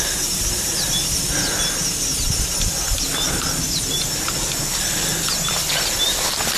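Footsteps on a woodland dirt trail, with small birds chirping in short repeated notes.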